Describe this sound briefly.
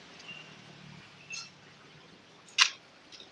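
Small birds chirping off and on in short, high calls.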